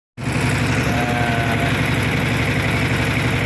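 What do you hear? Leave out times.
Engine of a small wooden passenger boat running steadily under way, with a fast, even putter.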